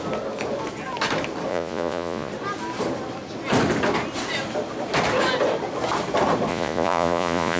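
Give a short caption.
Busy bowling alley: voices of children and adults chattering, with a few sharp knocks of bowling balls and pins.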